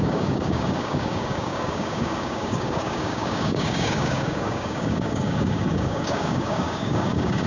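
Road traffic noise with a vehicle passing about four seconds in, plus a few short knocks from handling the phone.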